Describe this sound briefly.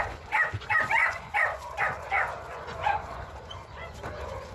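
Dogs barking and yipping while playing.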